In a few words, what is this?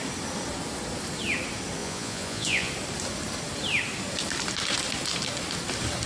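bird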